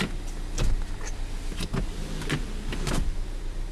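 A Ford Escape's split second-row seatback is being folded down flat. It gives a series of sharp clicks and knocks from the release latch and the seat moving, the loudest a heavy thump about a second in, over a steady low hum.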